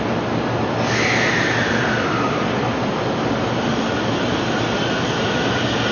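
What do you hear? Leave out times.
JR Central 313 series electric multiple unit pulling out of the platform and gathering speed.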